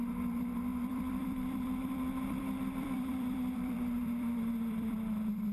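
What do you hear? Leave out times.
Motorcycle engine running at road speed, its note rising and falling with the throttle.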